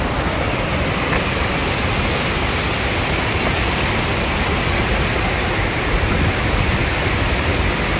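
River water rushing steadily, an even hiss of flowing current with no breaks.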